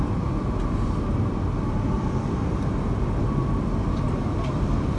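Steady low mechanical rumble of a running escalator and the busy station hall around it, with a faint hum near the top of the rumble. A few faint footstep clicks.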